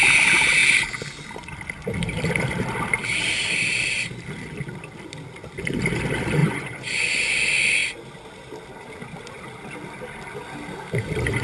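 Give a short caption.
Scuba regulator breathing underwater.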